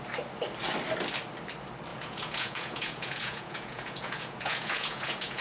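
Crinkling of a small black foil blind bag being handled and pulled open by hand, in irregular bursts.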